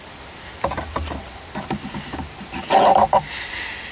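Light handling noises at a workbench: scattered faint clicks and knocks, then a brief louder scrape about three seconds in. No power tool is running.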